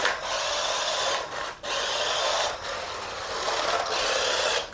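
Toy four-wheel-drive RC drift car running: its small electric motor and drivetrain whirring with a rasping sound, broken by several short breaks.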